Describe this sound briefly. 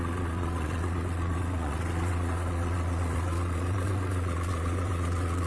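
Swaraj 742FE tractor's three-cylinder diesel engine running at a steady pace, heard close up from the driver's seat as an even low drone.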